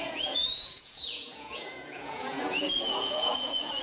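Shrill whistling over a din of voices: one whistle slides up and holds about half a second in, and a second steady whistle sounds near the end.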